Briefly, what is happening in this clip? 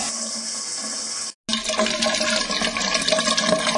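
Shower water running and spraying steadily.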